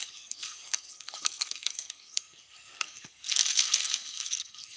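Dry palm fronds rustling and crackling as they are pushed aside by hand, with a louder stretch of rustling about three and a half seconds in.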